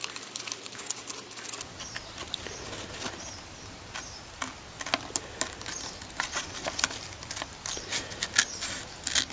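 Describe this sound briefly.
Scissors snipping through paper in short runs of small cuts, cutting out a traced circle.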